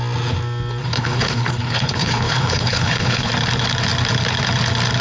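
Kenmore sewing machine sewing a multi-point stretch zigzag: the motor hums steadily, and the rapid ticking of the needle and feed mechanism gets going after about a second and a half. The microphone is taped against the machine, so it sounds close and loud.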